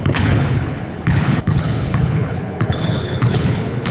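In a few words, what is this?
basketball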